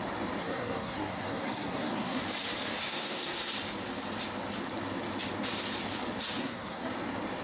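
Thin plastic carrier bag and small plastic medicine packets rustling and crinkling as they are handled, loudest for about a second around three seconds in, then a few short sharp crinkles. A steady background hiss runs underneath.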